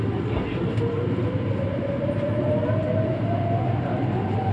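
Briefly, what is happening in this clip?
Meitetsu electric train's traction motors whining as it pulls away from a station stop, one tone rising steadily in pitch as the train gathers speed, over a steady low hum inside the driver's cab.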